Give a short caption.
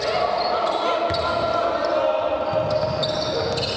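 Live game sound of women's basketball in a large, echoing sports hall: the ball bouncing on the wooden court and players and coaches calling out during play.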